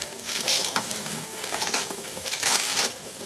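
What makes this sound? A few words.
wok frying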